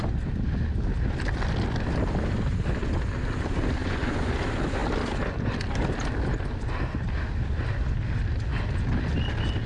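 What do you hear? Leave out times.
Wind buffeting the microphone as a mountain bike rattles down a rough downhill course at speed, with many small knocks and clicks from the bike and ground.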